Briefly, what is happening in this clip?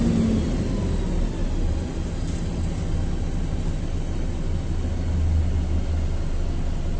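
LiAZ-4292.60 city bus under way, its engine and drivetrain giving a steady low rumble.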